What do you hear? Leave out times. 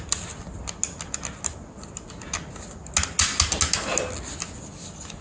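Hard plastic clicking and rattling as guide combs are fitted and adjusted on a Beardo trimmer by hand: scattered faint clicks.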